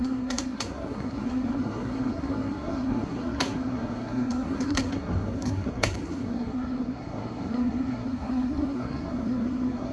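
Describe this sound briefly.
MAN city bus running steadily, heard inside the cabin.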